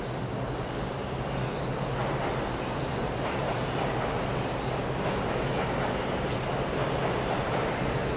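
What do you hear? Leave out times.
A New York City subway train on the IRT Lexington Avenue Line runs along the far track through the station, its wheels rumbling on the rails.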